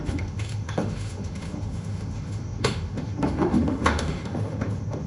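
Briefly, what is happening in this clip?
Small plastic building-block toy pieces clicking together and tapping on a hard tabletop as they are handled: a few scattered sharp clicks.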